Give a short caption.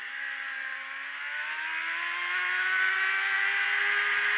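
Sport motorcycle engine heard from onboard, under heavy wind rush.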